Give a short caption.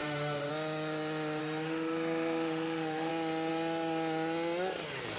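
Two Stihl MS 881 two-stroke chainsaws at full throttle, cutting through a thick log together, their engine pitch dipping and recovering under load.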